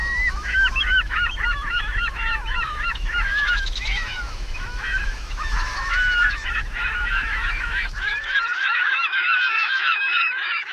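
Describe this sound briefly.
A dense flock of birds honking and calling over one another in many short, overlapping calls.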